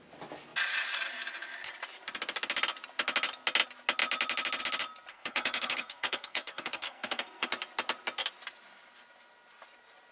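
Hand hammer striking a hot iron bar on an anvil in a rapid run of light blows, several a second, with a metallic ring after the strikes. The split end of the bar is being forged to thin edges for a cleft weld.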